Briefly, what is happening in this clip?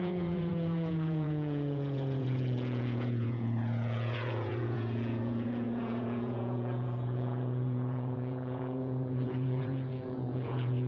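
Single-engine aerobatic propeller plane, Rob Holland's MXS-RH, running loud as it flies the display.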